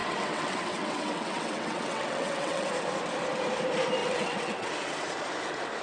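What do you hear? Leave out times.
Freight trains passing close below.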